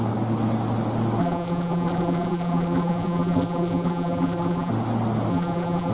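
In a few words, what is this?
hum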